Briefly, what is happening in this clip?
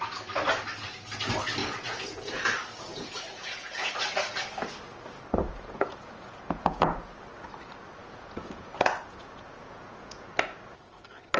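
Kitchen preparation sounds.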